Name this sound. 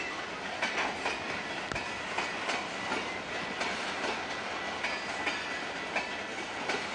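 freight train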